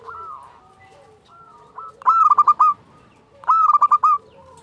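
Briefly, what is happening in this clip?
Zebra dove (perkutut) singing.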